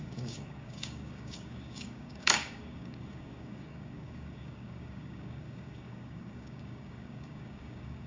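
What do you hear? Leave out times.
Light clicks and taps from handling a camera lens and picking up metal tweezers on a desk.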